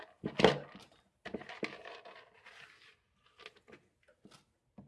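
A plastic bowl of cleaning liquid being handled with a gloved hand: a sharp thump about half a second in, then a couple of seconds of sloshing and rubbing, then a few light knocks and clicks.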